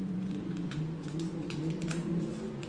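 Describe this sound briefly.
A sheet of paper being folded and creased by hand on a table: scattered crinkles, swipes and taps as fingers press down the folds.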